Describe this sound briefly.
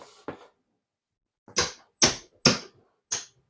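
Casino chips clicking as they are picked up, stacked and set down on a craps table.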